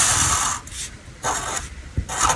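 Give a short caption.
Sharpie fine-point marker drawing on paper: a long series of faint scratchy strokes, some short and some longer, with brief pauses between them.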